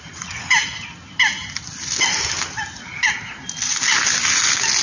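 Birds calling repeatedly, short calls that fall in pitch, about one a second. Two sharp clicks come right at the start, and there is a brief rush of noise about three-quarters of the way through.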